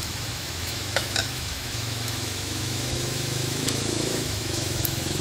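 A steady low background hum, with a few faint clicks and ticks as a plastic drinking-straw rose is handled and a metal tool presses into its folds.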